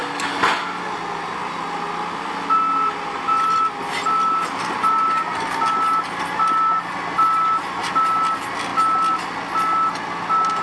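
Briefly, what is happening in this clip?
Liebherr R950 Demolition excavator working a building down: its diesel engine runs steadily, with sharp crashes of breaking and falling masonry now and then.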